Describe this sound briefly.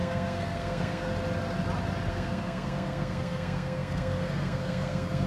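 Passenger boat's engine running steadily under way, a constant low drone with a steady high-pitched whine over it.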